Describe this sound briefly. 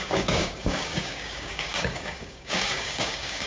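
Cardboard shipping box being opened by hand: irregular knocks, taps and scrapes as the taped flaps are cut and pulled open.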